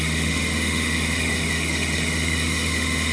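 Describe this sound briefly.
Cessna 152's four-cylinder Lycoming engine and propeller droning steadily in cruise, heard inside the cabin with airflow hiss.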